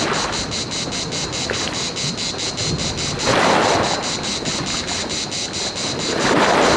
Marseille, France - Marseille Veyre - calanque - ambiance
Marseille
Parc National des Calanques de Marseille-Veyre
Ambiance
Provence-Alpes-Côte dAzur, France métropolitaine, France, 21 August 2021